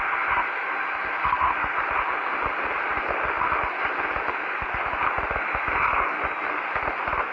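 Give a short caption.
Open-channel static from the Gemini 4 air-to-ground radio link: a thin, band-limited hiss with scattered crackles and clicks.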